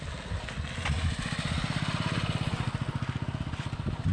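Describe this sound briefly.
A motorcycle engine running as it passes close by.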